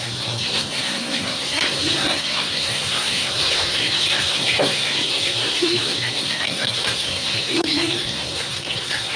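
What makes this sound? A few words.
running water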